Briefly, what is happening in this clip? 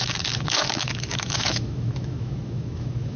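Foil trading-card pack being torn open and its wrapper crinkled.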